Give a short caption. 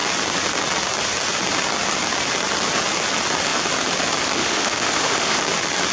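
Steady rain falling on wet ground and puddles, an even hiss of drops that does not let up.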